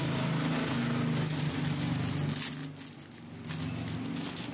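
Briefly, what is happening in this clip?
Thin clear plastic wrap crinkling and crackling as fingers pick at it and peel it off a small package.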